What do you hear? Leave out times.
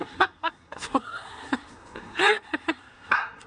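Laughter and excited cries from a woman.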